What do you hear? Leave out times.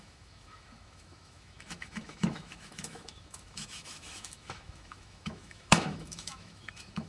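Cleaver chopping through a whole suckling pig's breastbone and ribs on a wooden table.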